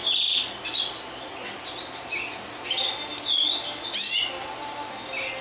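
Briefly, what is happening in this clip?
Canaries chirping and calling: short high whistled notes.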